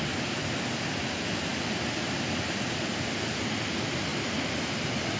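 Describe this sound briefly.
Waterfall: the steady, even rush of water pouring over the falls and into the river below.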